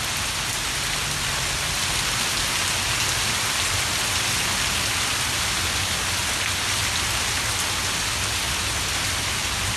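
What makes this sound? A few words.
rain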